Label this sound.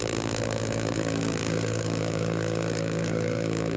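car exhaust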